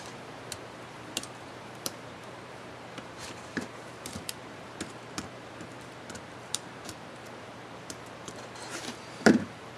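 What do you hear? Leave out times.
Small plastic clicks and taps of an HP Mini 5101 laptop keyboard's scissor-mechanism clip being handled and snapped into place at the Caps Lock key, scattered and irregular.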